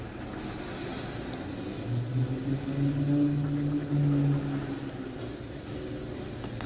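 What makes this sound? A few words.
coin scratching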